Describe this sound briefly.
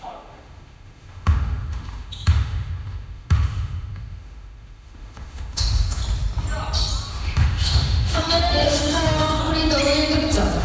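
Basketball bouncing on the court.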